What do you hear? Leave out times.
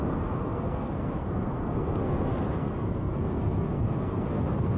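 Wind buffeting the microphone of an action camera held out in the airflow of a tandem paraglider in flight: a steady low rumble with no break.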